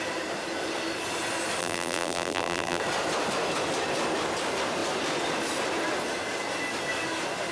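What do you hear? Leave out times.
Intermodal freight train's flatcars loaded with truck trailers rolling past at close range: a steady rumble of steel wheels on rail, with thin, faint wheel squeal tones.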